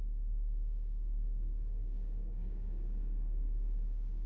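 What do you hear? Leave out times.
Deep, steady low drone: one sustained bass tone with a fainter steady hum above it.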